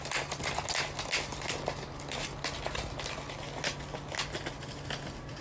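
A lovebird snipping and tearing at a sheet of paper with its beak: a run of sharp, crisp clicks and crinkles, busy in the first two seconds and sparser after. It is cutting strips for nest material, the kind it tucks into its rump feathers.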